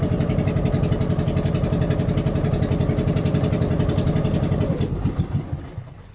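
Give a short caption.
Outrigger boat's engine running steadily at a constant speed.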